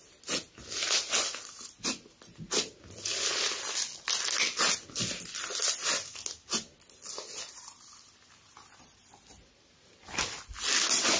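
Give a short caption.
Foam-bead slime (floam) being kneaded, squeezed and pulled by hand: dense, irregular runs of quick crackles and squelches as the beads pack and pop.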